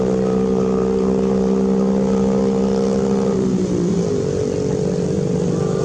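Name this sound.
engine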